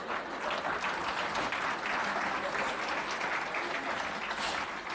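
Audience applauding, a dense patter of many hands clapping that builds about half a second in and fades near the end.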